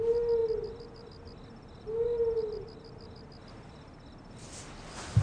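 An owl hooting twice, each hoot under a second and about two seconds apart, with a fast high trill of crickets behind it. Near the end, cloth rustling and a soft thump.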